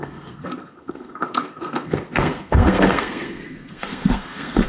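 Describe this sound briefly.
Workshop handling noises: irregular clicks, knocks and rattles of hand tools and parts being handled while a motorcycle is taken apart.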